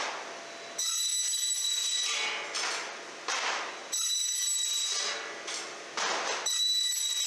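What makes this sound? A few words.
trim saw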